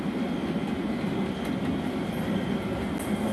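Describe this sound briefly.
CNC vertical lathe making a roughing cut on a large steel disc.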